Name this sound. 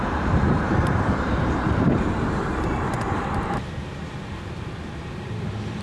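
car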